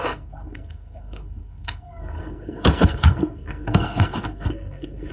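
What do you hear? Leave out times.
Close-up chewing and biting of cooked shrimp, with wet mouth sounds.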